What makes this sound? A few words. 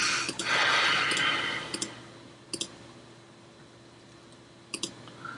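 computer mouse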